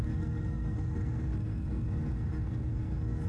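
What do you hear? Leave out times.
Jet airliner cabin noise during the climb after takeoff: the turbofan engines and airflow make a steady, loud drone with a deep rumble and constant humming tones.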